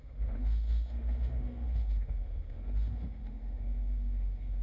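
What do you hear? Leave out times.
ATV engine running, its pitch rising and falling as the throttle is worked over rough ground, under a heavy low rumble of wind and jolts on the microphone.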